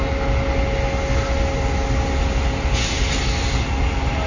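Pakistan Railways GEU40 diesel-electric locomotive standing and idling: a steady low engine rumble with a constant whine over it. A short hiss comes about three seconds in.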